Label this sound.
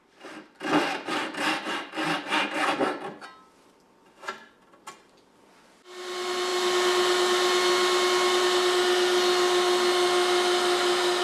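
saw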